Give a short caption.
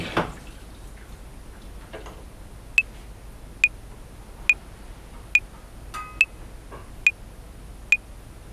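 Top-loading washing machine on a cotton 60° wash: scattered faint clicks and drips.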